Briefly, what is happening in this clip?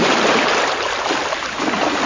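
Ocean waves washing on a shore.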